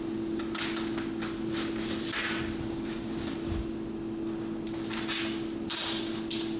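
Picture frame knocking and scraping against a wall as it is positioned and hung, with sharp knocks about two seconds in and about five and a half seconds in and several lighter clicks. A steady low hum runs underneath.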